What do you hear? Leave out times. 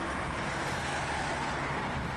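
City road traffic: car engines running and cars moving past, a steady traffic noise with no single sound standing out.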